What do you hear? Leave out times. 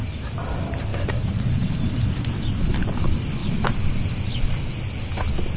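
Summer forest insect chorus: a steady high-pitched trill that holds unbroken throughout, over a low rumble, with scattered faint clicks.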